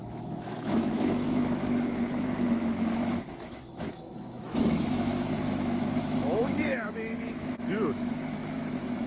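Toro 60V Max cordless power shovel's brushless electric motor and rotor running, churning through and throwing heavy slush, with a steady hum. The sound drops away for about a second and a half around three seconds in, then picks up again.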